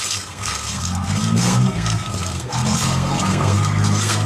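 Rhythmic swishing and crinkling of a plastic-bag-covered hand squeezing and kneading flour and water into dough in a plastic bowl, over a low engine hum that strengthens about a second in.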